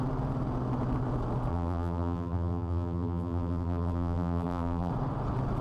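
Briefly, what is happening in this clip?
Old farm truck's engine and exhaust droning steadily at cruising speed, with road noise under it. The engine pitch sags and recovers slightly a couple of times.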